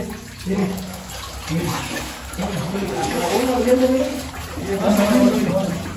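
Men's voices talking over the sound of water in a rock tunnel, water trickling from the rock and splashing in shallow water underfoot.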